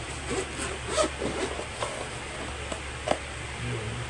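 Zipper of a black padded camera carrying case being pulled open in a run of short rasps over the first two seconds. Two sharp clicks follow as the case is handled and opened.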